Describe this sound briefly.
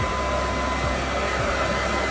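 Handheld hair dryer blowing steadily while drying a dog's wet coat, its steady noise carrying a high whine.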